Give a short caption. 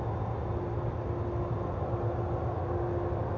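Steady low industrial rumble with a held mid-pitched hum over it, like the drone of a large smelting plant. The hum fades briefly a few times and comes back.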